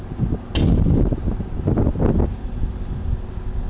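Wind buffeting the microphone as a loud, uneven low rumble, with one short sharp click or scrape about three-quarters of a second in.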